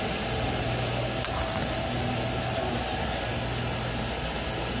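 Steady hum of running shop machinery with a faint hiss, and one sharp click about one and a half seconds in.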